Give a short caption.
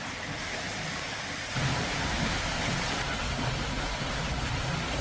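Small waterfall pouring over a rock ledge into a pool.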